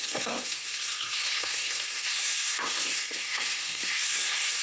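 Marinated pork strips sizzling in hot oil in a white ceramic-coated frying pan, while a silicone spatula stirs and spreads the meat, with a few light taps and scrapes. The sizzle grows louder about two seconds in, as the stirring turns the meat over.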